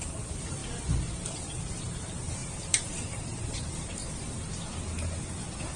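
Spoon plating thick shrikhand into fried puri cups on a white serving plate, over a steady low background hum: a soft thump about a second in and one sharp click near three seconds in.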